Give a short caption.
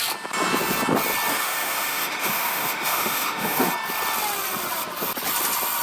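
Wood lathe running while a hand-held gouge cuts a spinning wooden blank.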